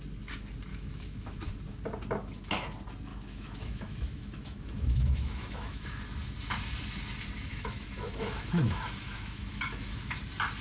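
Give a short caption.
Food sizzling in a frying pan: a steady hiss.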